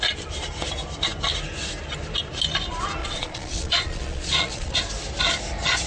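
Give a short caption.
Steel barrel threads scraping and clicking as an antique rifle's barrel is screwed by hand into its receiver: a string of small, irregular metallic ticks and scrapes.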